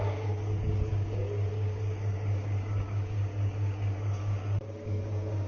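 Steady low electrical-sounding hum with a few faint steady tones above it, broken by a short louder sound about four and a half seconds in.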